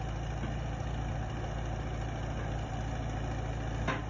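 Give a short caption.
Allis-Chalmers D17 tractor's four-cylinder engine running steadily at low speed while it works its front-end loader.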